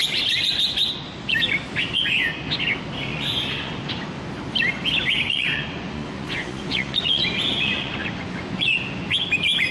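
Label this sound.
bulbul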